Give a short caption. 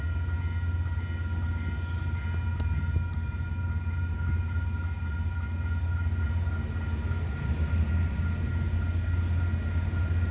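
KiwiRail diesel locomotive hauling a log train into a level crossing, its low engine rumble growing steadily louder while the crossing bells ring.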